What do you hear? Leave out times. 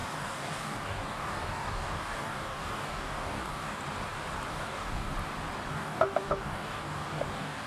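Potato slices frying in oil in a pot over a wood fire: a steady sizzle with faint crackling.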